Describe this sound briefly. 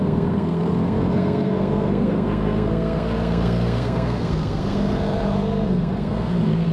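Honda CBR250RR motorcycle engine running under way, its pitch rising and falling as the rider opens and closes the throttle, with wind noise on the microphone.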